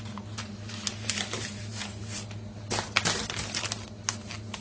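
A sheet of white paper being crinkled and crumpled in a toddler's hands: irregular rustles and crackles, busiest in the middle, over a steady low hum.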